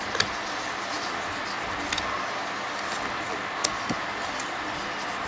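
Piston ring clicking lightly against the piston as it is worked into its groove by hand: a few sharp, sparse clicks over a steady faint hiss.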